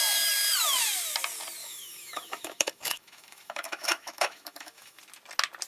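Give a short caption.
Benchtop oscillating spindle sander running steadily with a whine.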